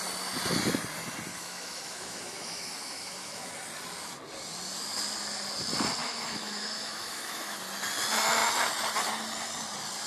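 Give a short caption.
Lima OO gauge Class 47 model locomotive's small electric motor and gears whining steadily as it runs round a loop of track.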